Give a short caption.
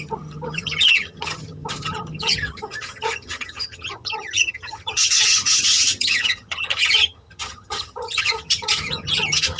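Exhibition budgerigars chattering and squawking in harsh bursts.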